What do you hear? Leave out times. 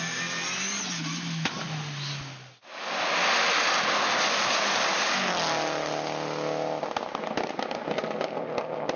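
Hill-climb race car engines at full throttle, the pitch sweeping up and dropping back as they shift up through the gears. Several separate car passes follow one another, with some sharp exhaust pops.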